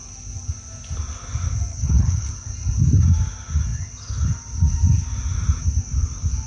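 A steady high buzz of insects droning throughout, with irregular low rumbling on the phone's microphone that starts about one and a half seconds in and is the loudest thing heard.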